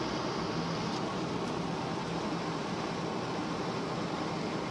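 Steady road and engine noise inside a car cabin travelling at highway speed, with a constant low hum.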